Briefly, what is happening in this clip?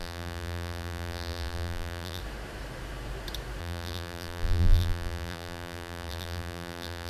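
Scattered clicks of a computer mouse and keyboard, irregular and fairly faint.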